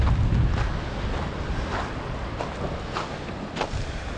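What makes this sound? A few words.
wind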